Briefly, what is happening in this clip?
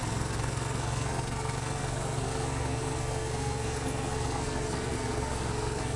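Yamaha MT-07's 689 cc parallel-twin engine running steadily while riding, under a constant rush of wind and road noise.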